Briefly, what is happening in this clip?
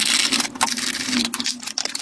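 Hand ratchet with socket clicking in short runs as the bolts of the scooter's belt-drive cover are unscrewed, with small taps of tool on metal.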